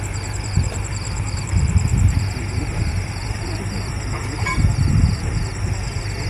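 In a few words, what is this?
cricket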